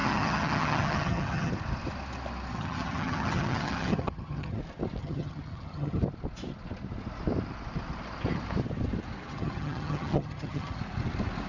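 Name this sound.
diesel truck engine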